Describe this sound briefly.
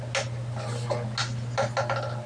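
Apache AL13 laminator running with a steady low hum as a foil-and-parchment sheet feeds through its heated rollers, with several sharp clicks.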